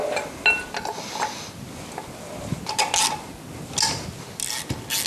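Socket wrench turning the bolts of an outboard lower unit's prop shaft housing: scattered metallic clicks and clinks, with one short ringing clink near the start, the sharpest click about four seconds in and a quick run of clicks near the end.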